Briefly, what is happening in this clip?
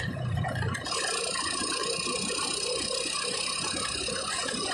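Rattling and knocking inside a moving car's cabin over steady road and engine noise.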